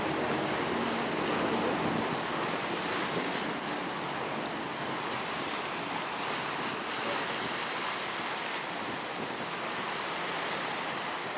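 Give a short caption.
Sea waves washing and wind buffeting the microphone.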